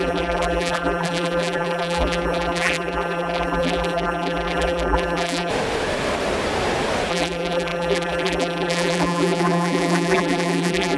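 Steady rushing hiss of water from the diving well's surface sprayers churning the pool surface, in an echoing indoor pool hall.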